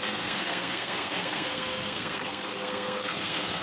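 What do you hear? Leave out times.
Hoover bagless upright vacuum cleaner switching on and running steadily while it crunches up scattered seed-like grit, with the debris crackling and rattling up into the dust cup.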